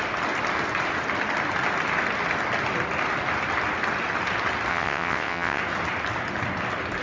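Audience clapping steadily throughout: applause for the end of the match.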